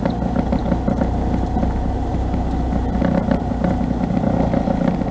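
Boat engine idling steadily in neutral, with scattered light clicks over it.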